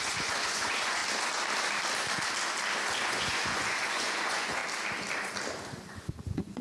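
Audience applauding, starting just after the beginning and fading out about six seconds in. A few sharp knocks follow near the end.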